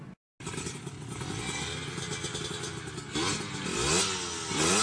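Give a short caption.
Small motorcycle engines revving again and again, the pitch rising and falling in quick repeated sweeps.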